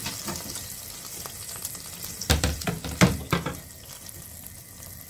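Hot oil and juices left from pan-frying chicken thighs sizzling steadily in a frying pan, with a few sharp clicks about two and a half to three and a half seconds in.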